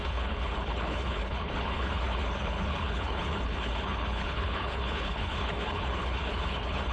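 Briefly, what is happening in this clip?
Motorcycle riding along at steady speed: continuous engine, road and wind noise, dominated by a deep rumble.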